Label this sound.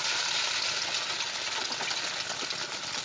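frying food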